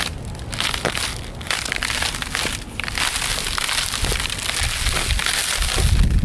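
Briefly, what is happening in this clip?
Footsteps on thin frozen pond ice: the ice crunches and crackles under each step in a dense run of sharp clicks and cracks.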